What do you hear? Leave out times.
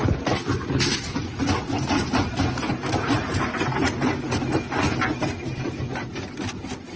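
Rock-crushing machinery running, with rocks knocking and clattering as they tumble through the feed chute and hopper over a steady low rumble.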